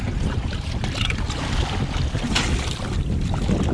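Wind rumbling steadily on the microphone aboard a small boat, with water moving around the hull.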